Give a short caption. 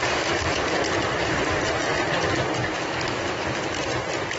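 Model passenger train rolling past on the layout track: a steady running rumble with many light wheel clicks, growing quieter as the coaches move away.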